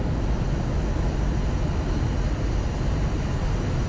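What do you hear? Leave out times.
Steady cabin noise inside an Airbus A321 airliner descending to land: a loud, even, low rumble of airflow and engines. Three brief faint higher sounds rise over it.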